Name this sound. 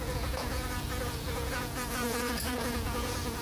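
hand tool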